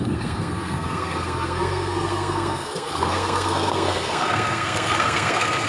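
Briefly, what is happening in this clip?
JCB 3DX backhoe loader's diesel engine running as the machine drives and turns through mud.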